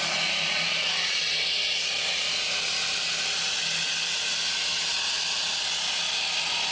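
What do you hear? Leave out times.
Ford 7.3L Powerstroke V8 turbo diesel idling through a 5-inch exhaust.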